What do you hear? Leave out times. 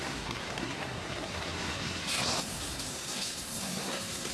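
Steady rain falling on wet pavement, an even hiss.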